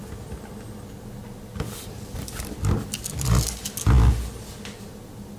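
Handling noise of a Swiss Army pocketknife being worked close to the microphone: a flurry of clicks and a few dull bumps from about one and a half seconds in until about four and a half seconds in, over a steady low hum.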